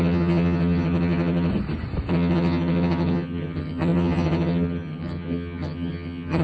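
Heavy truck's diesel engine heard from inside the cab, pulling hard in runs of about a second or so. The note dips briefly between runs as the driver shifts up through the gears.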